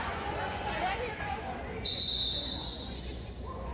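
Referee's whistle: one long, steady blast starting about halfway through, over spectators' chatter in the gym. It calls a timeout.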